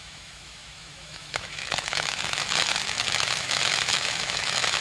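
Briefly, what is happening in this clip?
Firework sun, a wheel of pyrotechnic fountains, burning.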